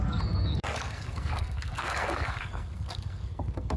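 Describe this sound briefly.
A Sun Dolphin Aruba plastic kayak being run up and dragged onto a muddy riverbank: uneven scraping and sloshing of the hull through shallow water and mud.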